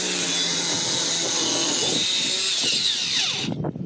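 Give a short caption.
Handheld circular saw cutting through a thick wooden block.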